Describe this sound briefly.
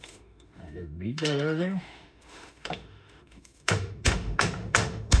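Hand wrench working the nut on a pipe-coupling puller, a long series of metal clicks as the nut is turned and the ball joint is drawn out of the steering knuckle.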